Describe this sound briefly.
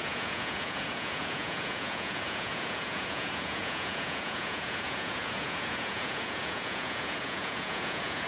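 Water pouring over a small concrete dam's spillway and churning into white water below.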